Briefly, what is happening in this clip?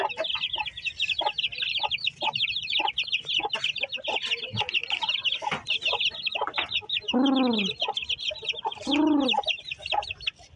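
A brood of young shamo chicks peeping, many rapid high peeps overlapping in a continuous chorus.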